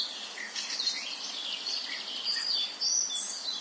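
Birds chirping: many short, high chirps overlapping one another, a little louder in the last second.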